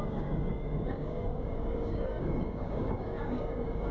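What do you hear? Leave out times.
Interior running noise of a CSR electric multiple unit: a steady rumble of wheels on rail with a constant electric whine.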